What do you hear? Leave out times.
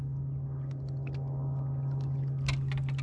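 Steady low hum of a boat motor at an unchanging pitch, with scattered light clicks and knocks over it.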